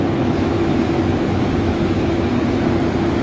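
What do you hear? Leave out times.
Wood-chip-fired cyclone furnace boiler plant running: a loud, steady machine roar with a constant hum.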